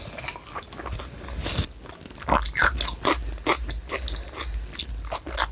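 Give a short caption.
Close-up chewing and mouth sounds of a person eating rice and curry by hand: a steady run of small wet smacks and crunches, with a few louder ones spread through.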